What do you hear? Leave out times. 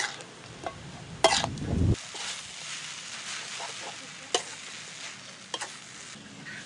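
Glass noodles and river prawns being stir-fried in an aluminium wok: a steady sizzle, with sharp clicks and clanks of a metal utensil against the pan in two busy spells.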